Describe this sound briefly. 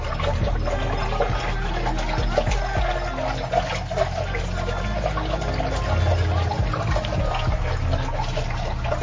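Running water trickling and splashing steadily, with a faint low hum beneath.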